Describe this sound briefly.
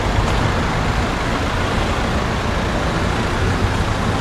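Steady road traffic noise from cars and vans passing on a busy street, a continuous low rumble of engines and tyres.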